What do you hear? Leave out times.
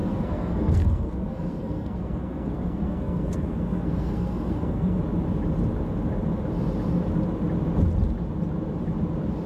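Road noise inside a car moving at highway speed: a steady low rumble of tyres and engine.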